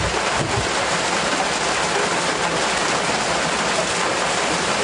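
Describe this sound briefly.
Steady heavy rain drumming on a corrugated metal roof, an even loud hiss that does not let up.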